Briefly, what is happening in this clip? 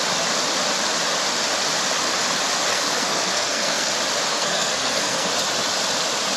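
Shallow rocky stream rushing steadily over stones.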